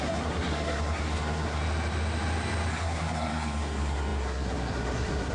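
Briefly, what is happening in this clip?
Diesel locomotives running light past at close range and moving away.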